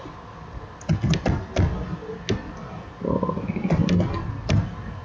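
Typing on a computer keyboard: about nine separate key clicks, unevenly spaced.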